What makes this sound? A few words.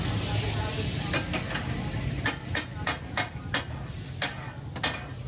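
griddle cooking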